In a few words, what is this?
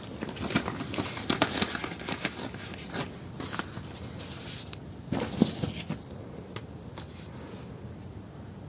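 paper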